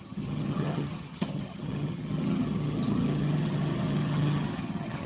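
A small motorcycle engine running as the bike is ridden along, its pitch wavering up and down and louder in the second half. A single sharp click about a second in.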